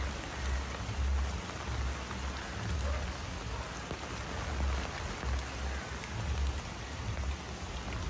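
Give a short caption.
Steady rain falling.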